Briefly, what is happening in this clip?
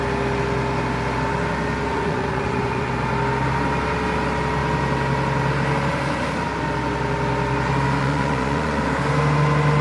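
Air compressor for a sandblaster running steadily: a constant motor hum over a hiss of air, its pitch drifting slightly.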